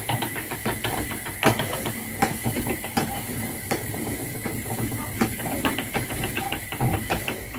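Spinning wheel running as yarn is spun, faint rapid clicking and ticking from its mechanism, with a faint steady whine beneath; both stop shortly before the end.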